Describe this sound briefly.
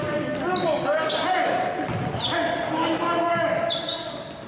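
A basketball game on a hardwood gym court: a ball dribbling and bouncing, sneakers squeaking, and players and coaches calling out, all echoing in the large hall.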